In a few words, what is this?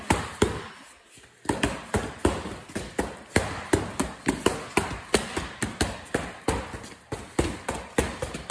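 punching pads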